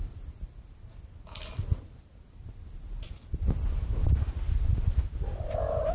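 Cat treat ball being nudged and rolled across carpet by a cat, with treats rattling and knocking inside the plastic ball in scattered clicks and soft knocks. A short pitched sound comes near the end.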